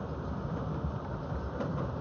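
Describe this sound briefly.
New York City R62A subway car running at speed on elevated track: steady wheel-and-rail running noise.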